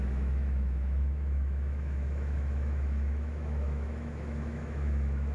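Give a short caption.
A heavy Hino truck's diesel engine runs with a steady deep drone as the truck drives along a rough dirt road.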